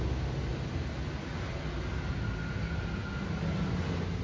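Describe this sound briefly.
Street traffic going by.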